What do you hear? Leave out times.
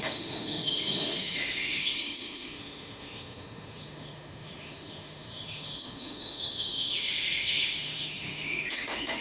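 A bird singing in repeated bouts of quick, falling chirps and trills.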